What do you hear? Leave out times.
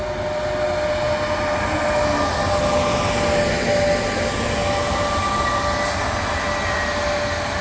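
Electric passenger train arriving on the near track.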